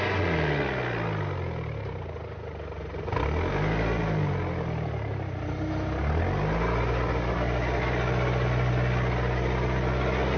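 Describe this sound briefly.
Engine of an open-sided off-road 4x4, heard from inside the cab as it drives a rough dirt track. It runs steadily, and its pitch falls and rises again several times as the throttle is eased off and reopened.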